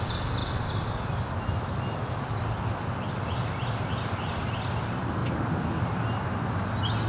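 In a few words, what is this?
songbird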